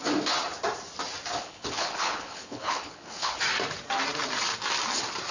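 Thin, dry cassava biscuits being picked up and stacked by hand on a wooden table: irregular light clicks, clatters and scrapes.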